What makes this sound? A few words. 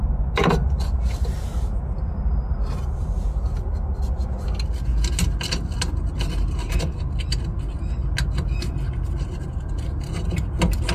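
brake parts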